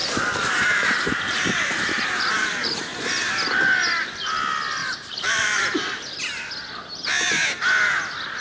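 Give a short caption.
A flock of crows cawing, many calls overlapping without a break, with a brief rustle or crack of branches a couple of times.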